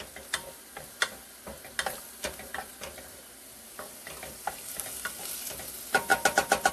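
Beef frying in oil and soy sauce in a pot, sizzling as it is stirred, with a utensil scraping and clicking against the pot. Near the end comes a fast run of about ten loud knocks that ring.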